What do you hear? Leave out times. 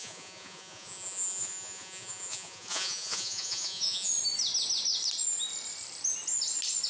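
Woodland birdsong: several birds calling, one repeating a fast trill again and again, over a steady outdoor hiss. A few sharp cracks of dry twigs being handled and laid on a small fire pile cut through.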